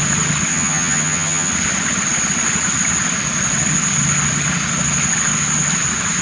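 Steady swamp-creek ambience: a constant high-pitched insect drone over a low, even hum, with no distinct events.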